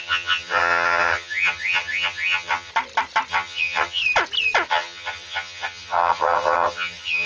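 Common myna (jalak nias) singing: a rapid run of short whistled notes sliding down in pitch, a harsh rasping burst about half a second in, then quick upswept whistles and more rasping notes near the end.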